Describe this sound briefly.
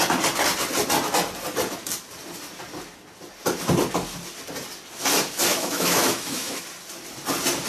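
Cardboard rubbing and scraping with irregular bursts of rustling, as a large TV box and its packing are handled and pulled about.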